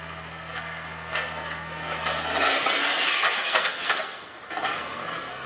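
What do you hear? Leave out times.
Vehicle engine running steadily, heard from inside the vehicle.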